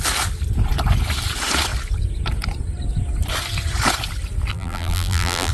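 Muddy pond water being scooped up in a plastic bucket and flung out, four splashing throws about a second and a half apart, over a steady low rumble.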